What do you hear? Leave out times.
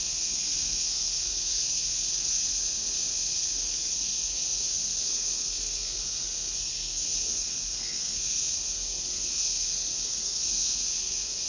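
Compressed-air paint spray gun with a paint cup hissing as it sprays paint: two short blasts.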